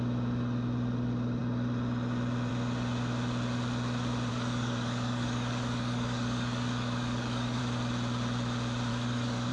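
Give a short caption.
Gleaner combine running with a loud, steady low engine hum.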